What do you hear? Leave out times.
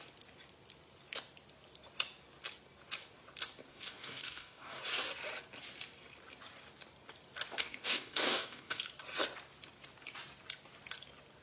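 Close-miked eating: chewing and biting with a steady run of short, wet mouth clicks and smacks, and a few louder, longer munching sounds.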